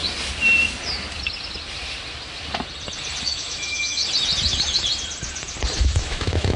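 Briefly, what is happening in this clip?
Birds singing in forest: repeated rapid high trills and short clear whistled notes, several at a time. A few low thumps break in.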